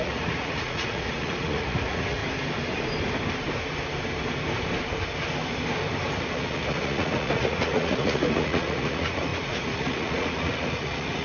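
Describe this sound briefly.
Loaded coal hopper wagons of a heavy-haul freight train rolling past close by: a steady rumble of steel wheels on rail with scattered clicks as they pass.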